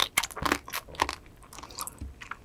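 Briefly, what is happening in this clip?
Close-miked mouth sounds of eating marinated raw crab and rice: wet chewing and smacking with many short sharp clicks.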